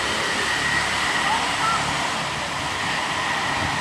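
Steady rushing outdoor background noise with a faint, steady high-pitched whine through it, and two brief faint chirps about one and a half to two seconds in.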